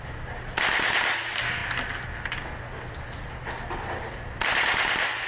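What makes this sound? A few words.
gunfire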